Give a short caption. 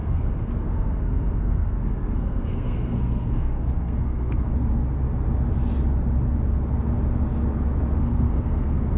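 Steady road, tyre and engine noise heard inside an Audi sedan's cabin cruising on an expressway at about 120 km/h.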